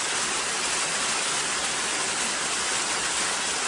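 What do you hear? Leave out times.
Small mountain-stream waterfall pouring and splashing over rocks: a steady rush of water.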